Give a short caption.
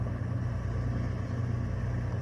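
A steady low hum with fainter steady tones above it, unchanging throughout, with no distinct knocks or clicks.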